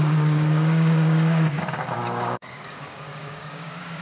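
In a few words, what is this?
rally car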